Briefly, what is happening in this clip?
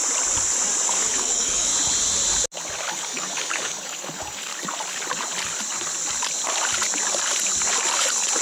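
A river flowing, its water rushing steadily.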